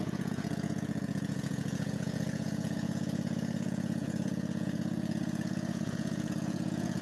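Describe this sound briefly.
Montgomery Ward lawn tractor engine running steadily as the tractor drives through mud, heard close up from the seat. The engine note sags and recovers a few times as the load changes.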